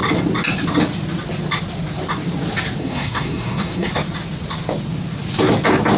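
Whiteboard duster wiping marker writing off a whiteboard: faint, irregular rubbing strokes and ticks, busier and louder near the end.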